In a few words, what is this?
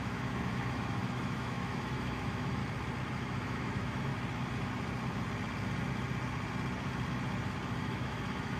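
tractor engine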